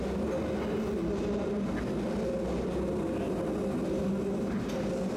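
Electric train running at a station, a steady hum with a low rumble underneath.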